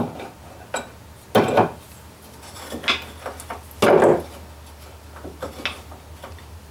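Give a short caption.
A hammer striking a steel punch to drive a ground-down rivet out of a chainsaw chain laid on a wood block.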